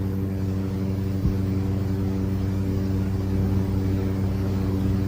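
Steady low electrical hum with hiss, the noise floor of an old television soundtrack, with one faint click about one and a half seconds in.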